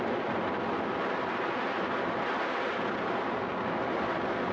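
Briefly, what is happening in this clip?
Steady, loud rush of airflow over a hang glider in flight, buffeting the wing-mounted camera's microphone.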